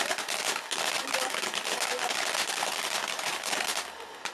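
Ground firework crackling: a dense, rapid run of sharp cracks and pops from its crackling stars. It dies away about four seconds in, with one last crack shortly after.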